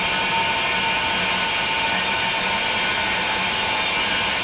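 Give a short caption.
Handheld angle grinder with a thin cutting disc slicing through a steel plate, a steady loud grinding screech.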